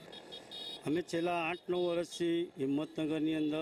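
Speech: a man's voice talking from about a second in. Before it comes about a second of background street noise.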